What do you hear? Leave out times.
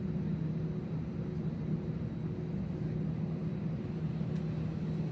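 Steady drone of an airliner cabin on the ground, with a strong low hum.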